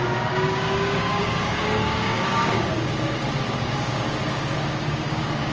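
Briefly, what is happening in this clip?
Volvo B10M bus diesel engine heard from inside the cabin, pulling under acceleration with a rising note.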